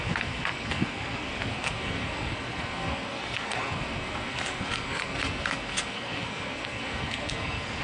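Small metallic clicks and ticks of a precision screwdriver seating on and turning the tight bottom-cover screws of a laptop, in scattered strokes with a quick run of them about halfway through, over a steady background hiss.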